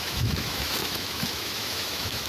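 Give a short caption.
Stiff cipó vine strands clicking and rustling as they are bent and woven into a basket.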